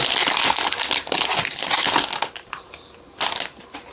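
Foil Pokémon trading-card booster pack wrapper crinkling as it is torn open and the cards are pulled out: dense crackling for the first two and a half seconds, then a short rustle near the end.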